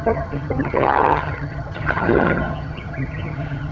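Indistinct talking in short bursts, over a steady low rumble.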